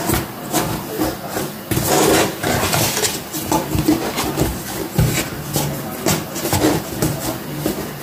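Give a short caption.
Hands rubbing and patting a thin sheet of raw dough as it is pressed into a metal frying pan.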